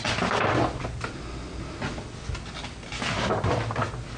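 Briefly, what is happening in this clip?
A picture book's cover being opened and its pages handled and turned: several short bursts of paper rustling.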